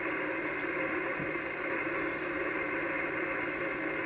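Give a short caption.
Icom HF transceiver's speaker putting out steady 80-metre band static, an even hiss with faint steady tones in it: the receiver's noise heard between transmissions while no station is talking on the sideband net.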